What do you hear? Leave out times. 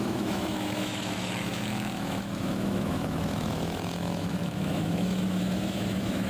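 Several pure stock dirt track race cars running together on the track. The engines make a loud, continuous sound that rises and falls in pitch as the cars speed up and slow down.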